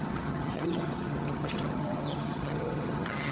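Outdoor summer ambience with a steady high insect drone, broken by a few light knocks and clicks from handling a wooden sewing machine table.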